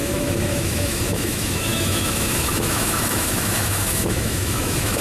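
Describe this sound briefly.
Car driving through monsoon rain.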